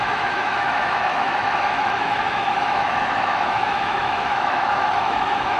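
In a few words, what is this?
heat gun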